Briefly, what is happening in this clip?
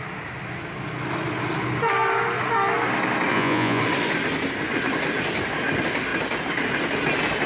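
Train horn sounding one long blast.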